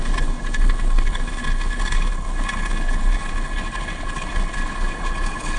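Steady low rumble and hiss with light crackle from a Falcon 9 first stage during its landing burn, its single center Merlin engine firing, picked up by the onboard microphone.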